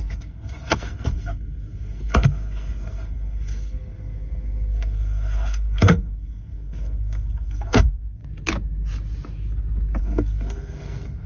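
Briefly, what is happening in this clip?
Clicks and knocks from a car's centre console being worked by hand, as a compartment cover opens and a tablet is unclipped from its holder, over a low steady cabin hum.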